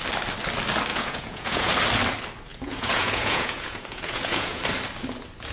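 Brown paper insulation liner inside a cardboard meal-kit box crinkling and rustling as it is pulled and folded back by hand, in a few bursts with short pauses, loudest about one and a half seconds in.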